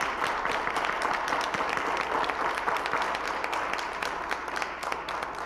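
Small congregation applauding, many hands clapping steadily, tapering off near the end.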